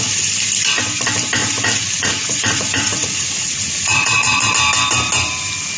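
Minced garlic sizzling as it fries in hot oil in a stainless steel pot, stirred with a spatula that scrapes and taps against the pot. About midway comes a second of faster scraping with a ringing tone.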